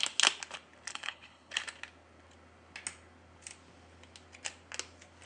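Crinkling of a silvery anti-static bag as the replacement dual rear camera module is unwrapped: a dense run of crackles for about two seconds, then a few scattered light clicks and taps.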